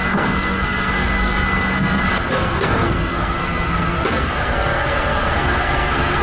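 A metal ladle knocks and scrapes several times against the steel batter trough of a baumkuchen oven, over the steady hum of the oven's machinery.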